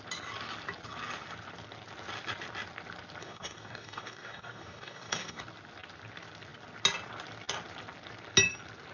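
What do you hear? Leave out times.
A metal spoon stirring in an aluminium pot of simmering brown stew, over a steady sizzle from the sauce.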